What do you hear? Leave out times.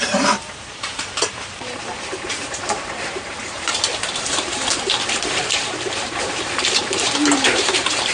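A steel ladle stirring a simmering curry in a blackened wok, clinking and scraping against the wok and a steel bowl with many sharp knocks.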